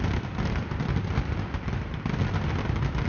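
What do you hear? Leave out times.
Kootta porichil, the fireworks finale barrage: explosions in rapid, unbroken succession, merging into one continuous deep rumble.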